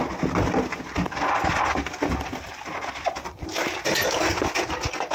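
A wet sponge scrubbing and squeaking against a porcelain toilet and a stainless-steel toilet-paper holder, in irregular strokes. Cleaning liquid is squeezed out onto the holder about three and a half seconds in, and the scrubbing gets livelier after it.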